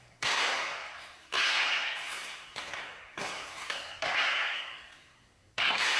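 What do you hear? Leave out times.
Hatchet chopping at a wooden chair frame.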